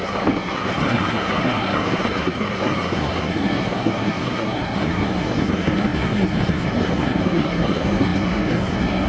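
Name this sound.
freight train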